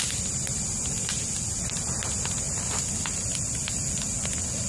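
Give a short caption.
Wood bonfire crackling, with scattered sharp pops from the burning wood.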